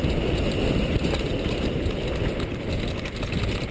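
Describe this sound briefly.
Wind buffeting a GoPro's microphone, with tyre rumble, as a mountain bike rides fast down a dirt trail.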